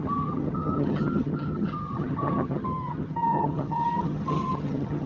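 Paragliding variometer beeping, about two or three short tones a second, the sign of climbing in lift. Its pitch rises, falls and rises a little as the climb strengthens and weakens, and the beeping stops near the end. Wind rushes on the microphone underneath.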